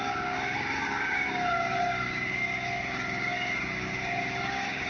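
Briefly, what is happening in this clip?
Single-cylinder Jikov 1453 engine of a VARI walking tractor running steadily under load as it pulls a tine cultivator-and-crumbler combination through tilled soil.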